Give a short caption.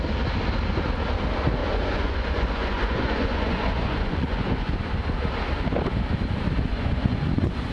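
Airbus A330 jet engines running at high power as the airliner rolls down the runway.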